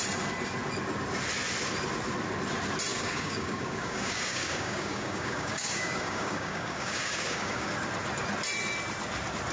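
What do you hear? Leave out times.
High-speed sachets-into-bag powder packing machine running, a steady mechanical din with a regular cycle.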